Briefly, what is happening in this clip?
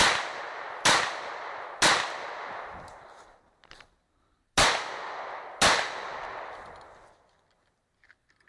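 Glock 26 subcompact 9mm pistol firing in quick strings of two to four shots, with a few single shots between them.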